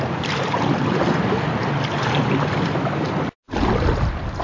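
Outboard motorboat running past, heard over a steady rush of wind and water. The sound cuts out for a moment about three and a half seconds in.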